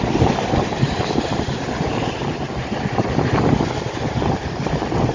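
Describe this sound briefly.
Wind buffeting the microphone, a steady low rumble over the wash of small waves breaking on a sandy shore.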